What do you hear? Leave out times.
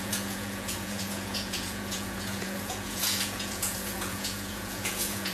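Samsung front-loading washing machine running with a load of laundry: a steady motor hum that grows louder.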